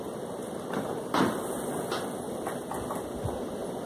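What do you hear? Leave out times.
Steady background hiss with a few light taps and knocks.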